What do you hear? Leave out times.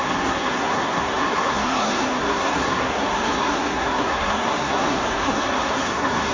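Electric wood lathe running steadily while a cricket bat's handle spins in it and is turned.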